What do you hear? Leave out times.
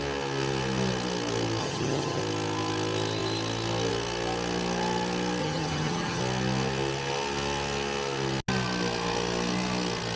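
Scooter engine held at high revs while its rear tyre spins against the ground in a burnout, the engine pitch slowly rising and falling several times.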